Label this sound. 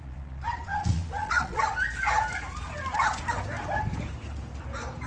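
dog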